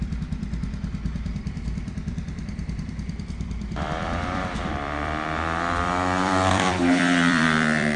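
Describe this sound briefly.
Bajaj Pulsar NS200's single-cylinder engine idling steadily through an Akrapovic slip-on exhaust fitted with a dB killer.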